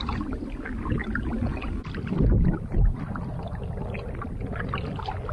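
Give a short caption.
Canoe being paddled: faint water sounds and light knocks.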